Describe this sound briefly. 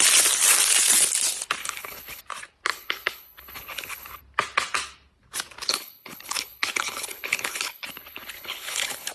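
Wrapping torn off a paperboard skincare box.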